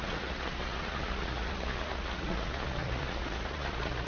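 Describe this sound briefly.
Steady rain falling on a wet city street and pavement, an even hiss throughout.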